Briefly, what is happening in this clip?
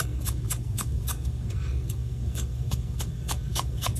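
Hand crafting work on small paper pieces.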